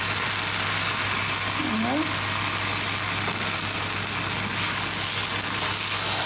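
Parsley-and-cheese-stuffed msemen flatbread sizzling steadily as it fries in a hot pan, with a spatula scraping under it near the end.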